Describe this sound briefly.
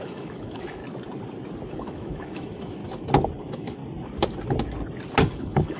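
Steady wash of sea and wind around a small open boat.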